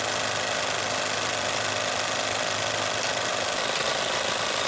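Film projector running: a steady mechanical clatter over a hiss and a low hum, with a few sharp clicks in the second half and a slight rise in level near the end.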